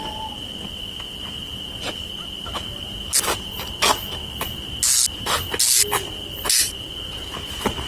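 Crickets trilling steadily at one high pitch through a night scene, broken by a run of short, loud hissing bursts from about three to six and a half seconds in.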